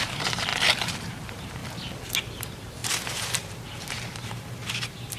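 Hands pressing and scraping loose garden soil and dry leaves: scattered rustling and scratching, with a sharp tap right at the start.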